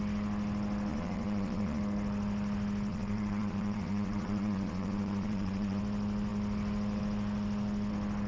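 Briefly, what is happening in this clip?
Xenon gyroplane in flight, heard from on board: its engine and pusher propeller run at a steady power setting, a loud, even drone with a strong low hum and rushing wind noise.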